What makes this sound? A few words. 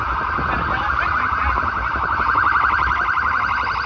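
siren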